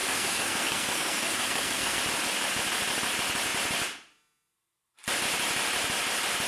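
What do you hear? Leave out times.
Homemade air-powered gatling-style paintball minigun firing in long continuous bursts of rapid shots.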